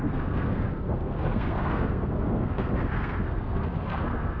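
Wind buffeting the microphone, a heavy rumbling gusting noise, over choppy sea, with waves splashing and washing around a fishing kayak's hull in uneven surges.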